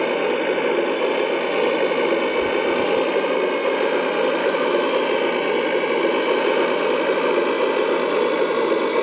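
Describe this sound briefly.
Scale radio-controlled construction machine running steadily, its motors and drive giving a continuous whirr with several whining tones.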